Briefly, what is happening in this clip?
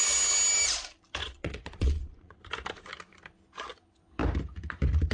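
A power drill-driver runs in four short bursts, backing screws out of a Paslode gas nailer's housing during a teardown. Between the bursts come clicks and knocks of screws and parts being handled.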